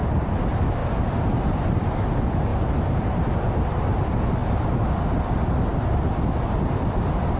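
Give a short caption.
Steady road and tyre noise of a car driving at speed, with the rumble of its engine, unbroken throughout.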